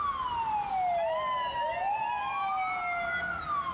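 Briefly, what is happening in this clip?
Ambulance siren wailing.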